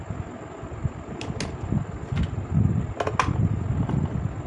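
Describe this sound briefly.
Plastic filter cartridges and housing parts of a water purifier knocking and clicking as they are handled and fitted by hand: several sharp clicks.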